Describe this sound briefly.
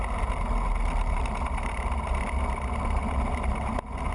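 A racing go-kart's engine running hard through a race, heard from a camera mounted on the kart itself, over a heavy low rumble of wind and chassis vibration. The level stays loud throughout.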